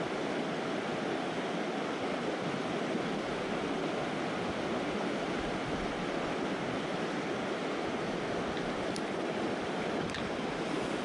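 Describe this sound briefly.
Steady rushing of a fast mountain river running over rocks, an even noise that holds without a break. A few faint, sharp clicks stand out.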